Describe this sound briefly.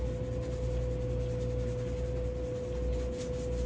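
Accent seasoning shaken from its shaker onto meatballs.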